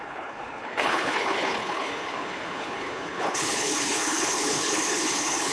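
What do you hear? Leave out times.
A motor-driven machine running with a steady hum and hiss, getting louder in two sudden steps.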